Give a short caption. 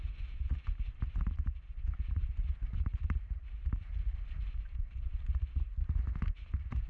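Mountain bike descending a rocky trail: constant clattering jolts of the tyres and frame over stones, over a low wind rumble on the action-camera microphone.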